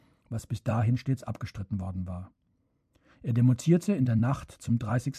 zwischen broethen & leisterfoerde - gedenkstein im wald
Produktion: Deutschlandradio Kultur/Norddeutscher Rundfunk 2009